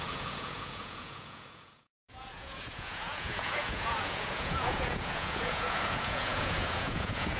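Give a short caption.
Wind blowing over a camcorder microphone outdoors, a steady rushing noise.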